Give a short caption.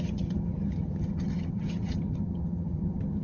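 Biting into and chewing a crispy fried chicken sandwich.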